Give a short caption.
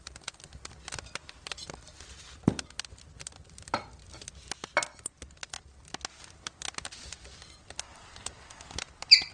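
Close handling sounds.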